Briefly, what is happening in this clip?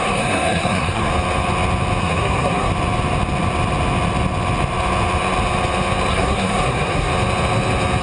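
Tricopter's three electric motors and propellers whining steadily in flight, picked up by the camera on the airframe.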